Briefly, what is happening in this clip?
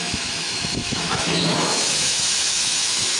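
Steam locomotive hissing steam steadily.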